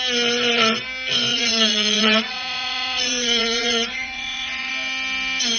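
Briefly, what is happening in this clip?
Handheld rotary tool with a small abrasive cut-off wheel running at speed and grinding a notch into a steel screwdriver bit to turn it into a two-prong spanner security bit. Its whine sags in pitch and dips in level again and again as the wheel bears on the metal, with a few brief breaks as it is lifted off.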